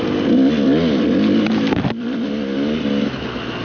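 Dirt bike engine revving up and down at low speed, its pitch rising and falling with the throttle over rough ground, with a few sharp clicks about two seconds in.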